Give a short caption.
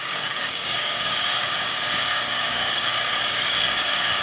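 Two short sprays of cutting lubricant.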